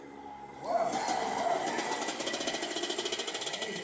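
Two-stroke kart engine firing up about a second in, then running with a fast, even crackle of firing pulses.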